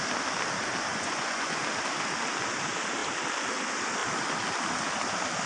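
Floodwater rushing steadily across a road, a continuous even rush of fast-flowing water.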